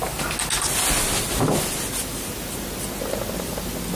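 A few light key or button clicks on a laptop, then a short soft knock about one and a half seconds in, followed by faint room tone while the MacBook Pro restarts.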